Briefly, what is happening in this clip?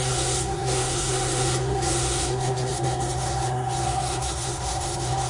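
Rubbing and sanding noise over a steady hum.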